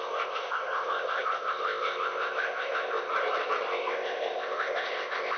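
Lionel O-gauge model train running on its track: a steady running noise with rapid fine clicking from the wheels and motor.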